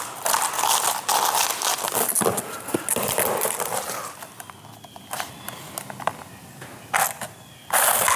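Hard scraping and scratching across the surface of a vinyl plank in a scratch test. Loud rough strokes come first, then a quieter stretch with a couple of sharp knocks, then another long scrape near the end.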